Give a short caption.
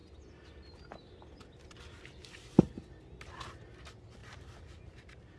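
Split firewood knocked down wood on wood.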